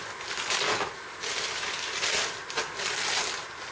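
Clear plastic bag of small parts crinkling and rustling as it is handled, with two louder rustles, one about a second in and one a little past two seconds.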